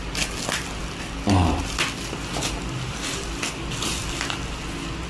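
Plastic bubble wrap rustling and crinkling as it is cut with scissors and pulled open by hand, with scattered sharp clicks and snips.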